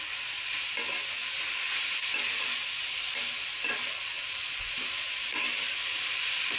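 Napa cabbage and tomato sizzling in a frying pan without oil, in their own released juices, while a spatula stirs them, scraping against the pan about once or twice a second over the steady sizzle.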